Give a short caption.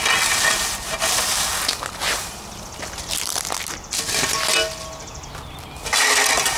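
Shovel blade scraping across concrete paver blocks in a series of short, irregular strokes, clearing dirt off a hive pad.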